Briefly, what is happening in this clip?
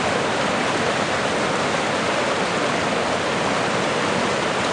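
Swift-flowing stream after rain, white water rushing over granite boulders in a steady, loud, even rush.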